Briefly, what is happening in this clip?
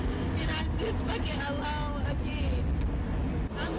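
A woman's voice crying and wailing without clear words, over the steady low rumble of a minivan cabin while driving.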